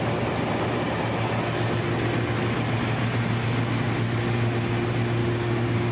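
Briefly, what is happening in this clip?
Cummins diesel generator engine just started and running steadily at idle, a constant low hum.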